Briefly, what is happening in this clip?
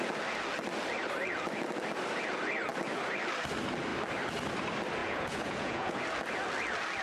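Fireworks salute going off in a dense, continuous crackle of pops and bangs.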